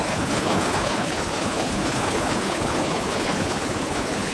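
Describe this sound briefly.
Small waterfall pouring into a creek pool: a steady, unbroken rush of water.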